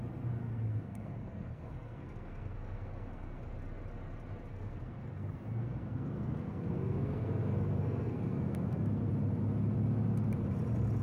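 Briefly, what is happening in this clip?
Dump truck's diesel engine running with road noise, heard from inside the cab.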